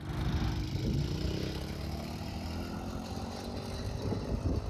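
Tao Tao 125cc ATV's single-cylinder four-stroke engine running under throttle as the quad pulls away, its pitch rising steadily. Wind buffets the microphone toward the end.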